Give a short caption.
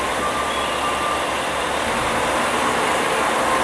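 KiHa 47 diesel railcar rolling slowly into a station platform: a steady diesel engine rumble with wheel and running noise, growing louder as the train draws close and passes.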